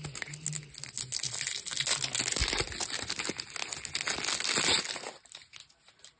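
Plastic wrapping on a deck of game cards crinkling and crackling as it is handled and pulled at, in two spells, with a dull knock just before two and a half seconds in.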